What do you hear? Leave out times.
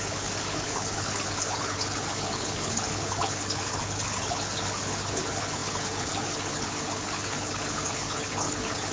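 Aquarium water bubbling and trickling steadily, with many small drip-like ticks, over a low steady hum.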